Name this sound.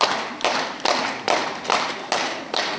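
clapping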